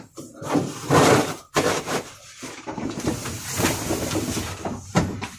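Irregular rustling and a few light knocks, as of things being handled inside a backhoe loader's cab, with no engine running.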